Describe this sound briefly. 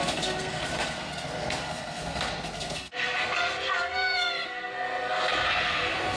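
Loud, dense din of a live water stunt show.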